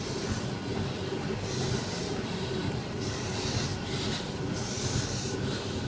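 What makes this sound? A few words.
treadmill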